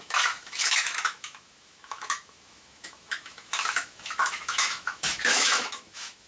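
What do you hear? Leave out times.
Plastic measuring cup, oil bottles and containers being handled on a countertop and kitchen scale: irregular knocks, clatters and scraping.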